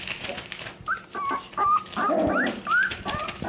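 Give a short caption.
Young border collie puppies, about four weeks old, giving short high whimpers and yips here and there.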